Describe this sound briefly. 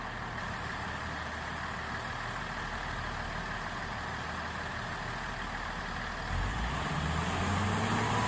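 Diesel railcar engine idling.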